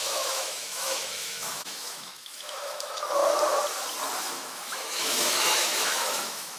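Water running and splashing as a stainless steel bulk milk tank is rinsed out, pouring out through the tank's outlet valve, with surges about halfway through.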